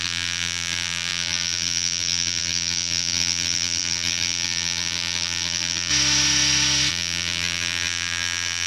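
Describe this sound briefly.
Large nitro-powered RC helicopter flying: the small glow engine and rotors run with a steady buzz and a high whine.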